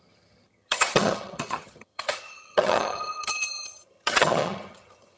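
Slingshot shots of a 2.2-pound Cold Steel spear into a wooden wall: about five sharp bangs and thuds, one near the middle followed by a metallic ring that lasts about a second.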